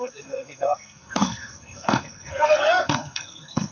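A volleyball struck by hand in a rally: four or five sharp slaps about a second apart, the first the loudest, with shouting voices between them.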